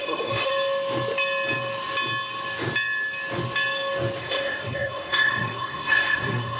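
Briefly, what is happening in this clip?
Everett Railroad No. 11, a steam locomotive, and its train rolling slowly past.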